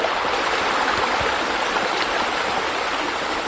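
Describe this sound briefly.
Steady running and splashing water from pool water features, with sheer descents spilling into the pool.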